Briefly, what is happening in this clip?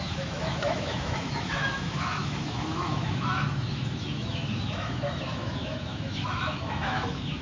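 Chickens clucking.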